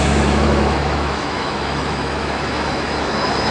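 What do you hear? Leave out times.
G:link light-rail tram, a Bombardier Flexity 2, passing close by.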